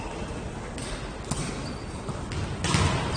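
Indoor court game sounds: a ball thudding on the floor, short high shoe squeaks, and a few sharp knocks, the last two near the end.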